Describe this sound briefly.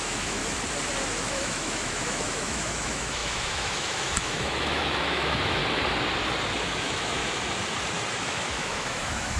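Small mountain stream rushing steadily over little cascades, with some wind rumble on the microphone at times.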